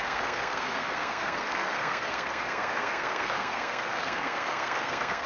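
Audience applauding steadily, a dense round of clapping.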